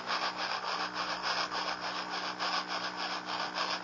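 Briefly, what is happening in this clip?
SoundTraxx Tsunami sound decoder in an HO scale rotary snow plow playing a Shay steam locomotive's exhaust through its small speaker: fast, even chuffing over a steady low hum.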